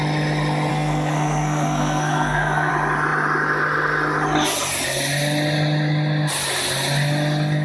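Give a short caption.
Wood hammer mill running with a steady, loud hum.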